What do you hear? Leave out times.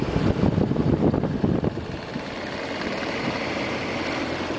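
Mercedes SL55 AMG's supercharged 5.4-litre V8 idling, heard up close at the accessory belt and pulleys.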